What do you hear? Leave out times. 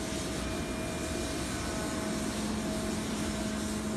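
CNC milling machine cutting a metal boat propeller blade under flood coolant: a steady spindle and cutting tone with the hiss of coolant spray.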